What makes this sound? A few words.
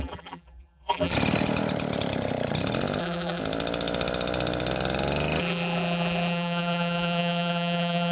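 leaf blower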